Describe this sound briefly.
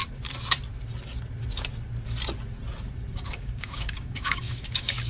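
A run of short, irregular clicks and rustles from hands handling a cloth bow tie strap and its metal hook at a domestic sewing machine, over a steady low hum.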